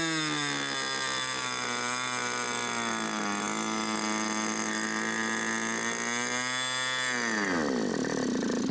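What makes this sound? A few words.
model engine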